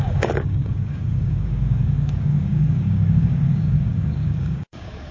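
DuroMax XP2300iH generator's recoil starter yanked at the start and again about half a second in, with a falling whir as the rope runs. The engine fails to start on a replacement propane regulator. A low rumble follows for about four seconds and cuts off abruptly near the end.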